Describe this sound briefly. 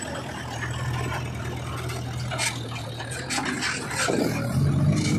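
Mahindra tractor diesel engines running and working under load as a trolley of earth is hauled, with rattling and scraping from the loaded trolley and the JCB backhoe.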